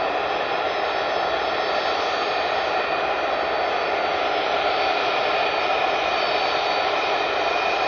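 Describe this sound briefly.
A Boeing 757-200 freighter's twin Rolls-Royce RB211 turbofans run at low taxi power as the jet rolls along.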